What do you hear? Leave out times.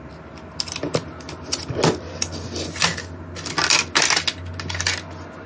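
Hands handling a phone and plastic screen-protector kit parts on a table: scattered sharp clicks and taps of plastic and glass with light rustling.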